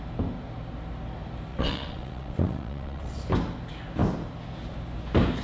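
A series of about seven dull knocks and thumps at irregular intervals, over a low steady hum.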